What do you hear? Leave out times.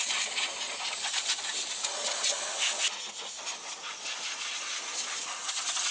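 High-pressure washer jet spraying water on a car's body: a steady hiss with fluttering spatter.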